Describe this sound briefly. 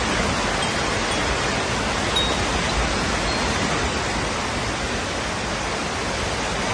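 Waterfall cascading over rocks: a steady, even rush of falling water.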